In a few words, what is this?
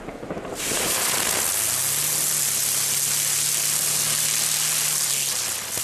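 ground spinner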